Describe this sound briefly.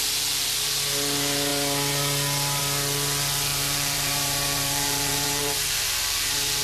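A 4,000 PSI engine-driven pressure washer runs steadily.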